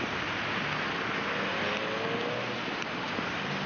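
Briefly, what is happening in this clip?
City street traffic on a snowy road: a steady hiss of car tyres.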